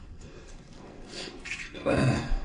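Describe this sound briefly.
Metal spoon clinking and scraping on a stainless steel plate, mixed with chewing and lip-smacking.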